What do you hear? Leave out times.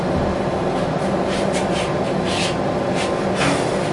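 Plastic clicks and knocks as the parts of an inline duct fan and its housing are handled and fitted together.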